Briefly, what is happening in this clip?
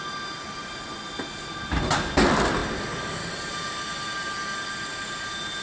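ATR 42-500 main landing gear extending during a gear swing on jacks.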